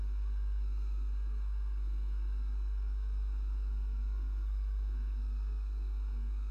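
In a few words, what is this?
hum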